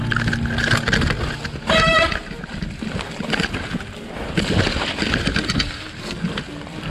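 Mountain bike riding fast over a muddy, leaf-strewn trail: tyres splashing and squelching through mud and puddles with the bike rattling over the ground. A brief squeal sounds about one and a half seconds in.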